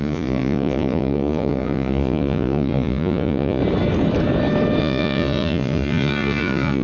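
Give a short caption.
Large RC model airplane's 200 cc engine driving a Varioprop contra-rotating twin propeller in flight, a steady drone overhead.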